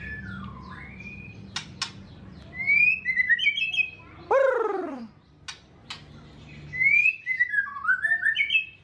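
Caged white-rumped shama singing: two bursts of rising whistles and quick warbled notes, each ending in a loud downward-sliding note, with a few sharp clicks between phrases.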